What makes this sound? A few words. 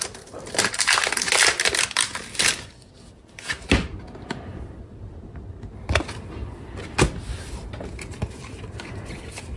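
foil wrapper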